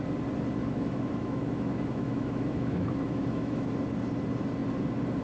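Steady low mechanical hum of a running fan, unchanging throughout, with a man's voice coming in right at the end.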